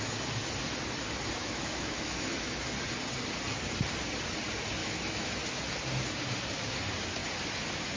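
Steady hiss of rain falling. A single brief low thump about halfway through.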